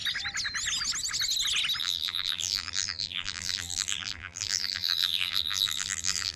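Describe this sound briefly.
A busy chorus of many small songbirds calling at once, a 'burung ribut' bird-lure mix of chirps, fast trills and repeated falling whistles with no pause. Such noisy mixed-bird tracks are played to draw wild birds in for trapping.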